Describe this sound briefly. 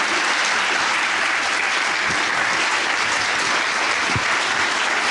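Audience giving a standing ovation.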